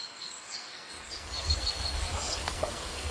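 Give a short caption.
Small birds chirping and twittering in quick, high, repeated calls over a quiet outdoor background.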